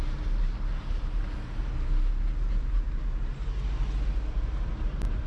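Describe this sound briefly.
Inside a Ford Fiesta driving slowly along a sandy dirt road.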